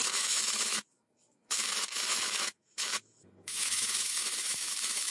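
Stick arc welding on rusty steel: the electrode's arc hissing and crackling in about five bursts as it is struck and broken off again. The bursts are separated by short silent gaps, and the last and longest runs about two seconds.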